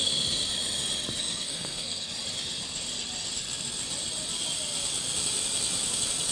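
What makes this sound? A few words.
model tractor motor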